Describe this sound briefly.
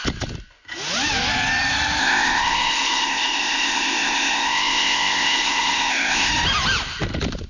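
GEPRC CineLog 35 cinewhoop FPV drone's motors and ducted propellers whining, the pitch rising and falling with the throttle.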